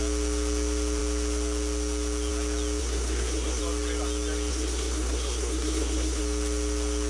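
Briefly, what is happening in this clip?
A steady electrical hum with several constant tones throughout. Faint, short high chirps from caged towa towa finches sound a few times on top of it.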